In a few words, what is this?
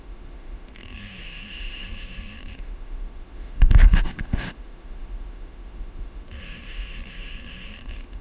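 fishing reel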